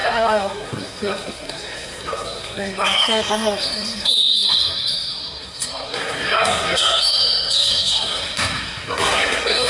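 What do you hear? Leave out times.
Basketball game sounds on a hardwood gym floor: a ball being dribbled, short high sneaker squeaks and voices of players and spectators, echoing in a large gym.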